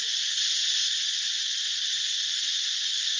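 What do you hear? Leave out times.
Steady high-pitched insect chorus droning without a break in the forest.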